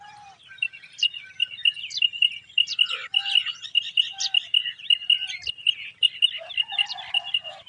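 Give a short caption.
Birds chirping and calling: many short, sharp chirps.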